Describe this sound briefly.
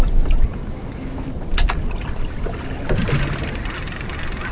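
Wind buffeting the microphone over water lapping against a small open boat, with a couple of sharp knocks.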